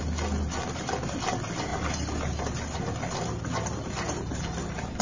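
Wire whisk beating dry flour, sugar and cocoa in a stainless steel bowl: a fast run of light scraping, ticking strokes against the metal, with one louder clink near the end.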